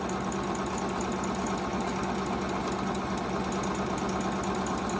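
Juki HZL-009 computerized sewing machine running steadily on its own, stitching a decorative pattern with rapid, even needle strokes over a constant motor hum.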